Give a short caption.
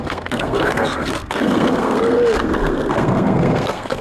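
Skateboard rolling, with repeated sharp clacks as the board's tail pops and the wheels and deck hit the ground during warm-up tricks.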